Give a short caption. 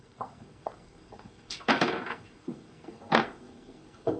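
Hammer tapping on a wooden canvas stretcher frame.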